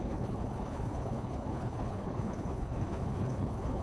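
A boat's motor running steadily with a low, even hum.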